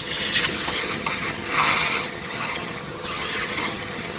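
Card-stock and paper panels being handled, sliding and rubbing against each other and the cutting mat in a dry, uneven rustle, with a few light ticks near the start.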